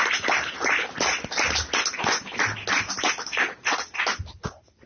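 Small audience applauding, the claps thinning out to a few scattered ones and stopping about four and a half seconds in.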